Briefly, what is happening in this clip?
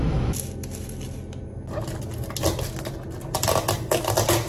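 Crinkling plastic and a run of sharp clicks and crackles as a large paper drink cup is handled, its plastic lid pressed and a straw pushed through it.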